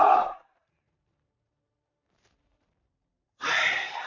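A man's speech ends about half a second in, followed by silence. Near the end comes a man's weary, breathy sigh, an 'aiya'.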